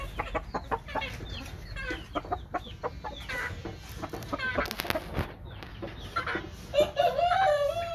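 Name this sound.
chicken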